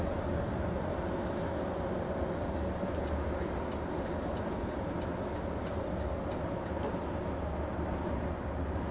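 Steady engine and road noise inside the cab of a moving diesel Class A motorhome: a constant drone over a low rumble. In the middle a run of light, regular ticks, about three a second, lasts a few seconds.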